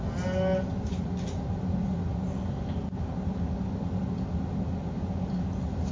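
Steady low machine hum, with a brief high-pitched tone about half a second in and a few faint clicks.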